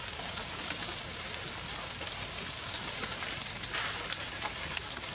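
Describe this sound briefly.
Steady outdoor background hiss peppered with many small, scattered clicks and crackles.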